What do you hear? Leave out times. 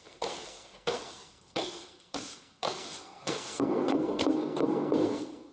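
Long-handled sweeping brush sweeping router dust across a laminate floor.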